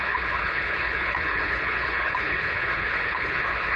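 WWV time signal on 15 MHz heard through the speaker of a Realistic DX-100 shortwave receiver: short seconds ticks, once a second, five in all, over steady shortwave hiss.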